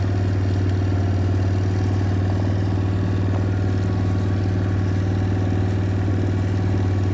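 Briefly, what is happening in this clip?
Small utility vehicle's engine running steadily as it creeps slowly along a grass path, with an even tone that does not change.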